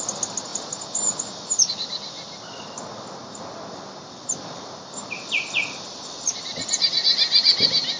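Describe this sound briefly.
Wild birds calling in the trees: quick runs of repeated chirps and higher twittering calls at several pitches, coming and going over a faint steady hiss.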